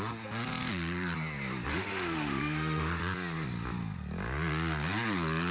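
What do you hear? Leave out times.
Kawasaki motocross bike engine revving as it is ridden on a dirt track, the throttle opened and closed again and again so the pitch keeps rising and falling.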